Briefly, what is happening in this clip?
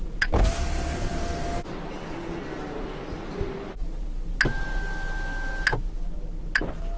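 Power side window of a Zeekr 009 MPV running.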